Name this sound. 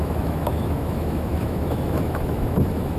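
water lapping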